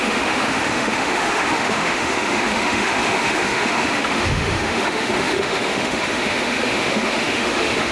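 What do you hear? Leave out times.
Rocky forest stream flowing steadily, water rushing and trickling between boulders.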